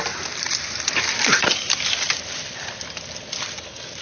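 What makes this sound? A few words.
reed rustling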